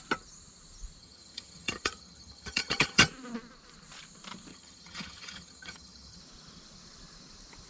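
Insects keep up a steady high-pitched drone. Over it comes a run of sharp clicks and knocks, bunched and loudest just over two and a half seconds in, then thinning out.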